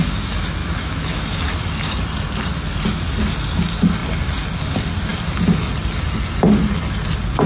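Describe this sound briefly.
Filling of chopped onion, peppers and turkey frying in a nonstick pan, with a steady sizzle.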